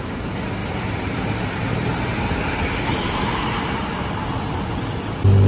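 City street traffic: a steady wash of road noise from passing cars. A louder low droning hum comes in near the end.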